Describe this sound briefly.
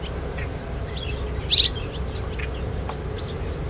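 Swallows chirping in flight: many short, separate high chirps scattered throughout, over a steady low background rumble.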